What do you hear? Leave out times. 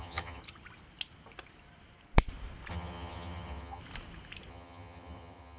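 Shallow muddy water splashing and sloshing as a hand gropes in the mud for a crab, with scattered drips and clicks.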